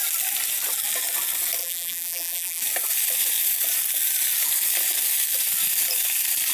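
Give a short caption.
Sliced potatoes frying in hot oil in a pan, a steady sizzle, with a spatula scraping and tapping the pan as they are stirred.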